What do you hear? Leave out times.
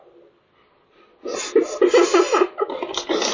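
Short bursts of muffled laughter and breathy vocal noises from two children whose mouths are stuffed with marshmallows, with no clear words. The bursts come in three or four spurts.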